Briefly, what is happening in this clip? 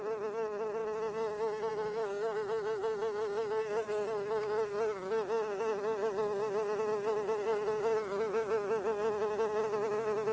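Housefly buzzing.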